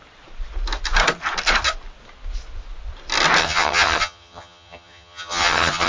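Dressed rabbit hide drawn back and forth over a wire cable to soften it, the cable rubbing with a rasp against the skin. There are three strokes of about a second each, about two seconds apart. The hide is being stretched so its fibers pull apart rather than glue together as it dries.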